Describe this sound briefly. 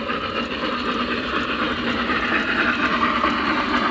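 Two garden-railway model HF 110 C steam locomotives running double-headed with their train.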